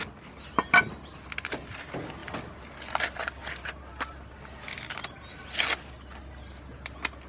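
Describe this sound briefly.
Green corn husks being torn and peeled off young ears of corn by hand, a series of short, crisp tearing and rustling sounds.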